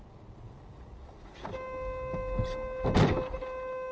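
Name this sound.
car crash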